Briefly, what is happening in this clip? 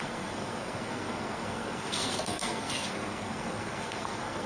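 Occasional computer keyboard key clicks over a steady room hum.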